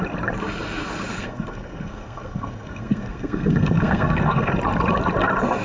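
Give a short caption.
Scuba divers' breathing heard underwater: irregular bubbling of exhaled air from the regulators.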